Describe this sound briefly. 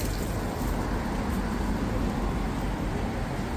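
Steady low rumble of city traffic, with a few faint footsteps on pavement.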